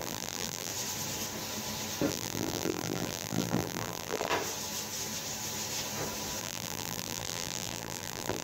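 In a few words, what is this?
spray gun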